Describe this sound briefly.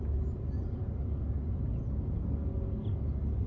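Steady low rumble of outdoor ambience on the water with faint, scattered bird chirps.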